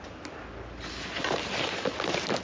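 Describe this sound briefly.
Packaging and packed gear being handled in a cardboard box.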